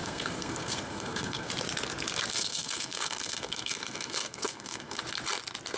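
Foil wrapper of a Topps Strata trading card pack crinkling and crackling in the hands as it is torn open and the cards are pulled out.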